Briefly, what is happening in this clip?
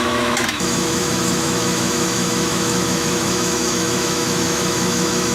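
Vertical milling machine running, its roughing end mill cutting into a metal block: a steady motor hum under the noise of the cut.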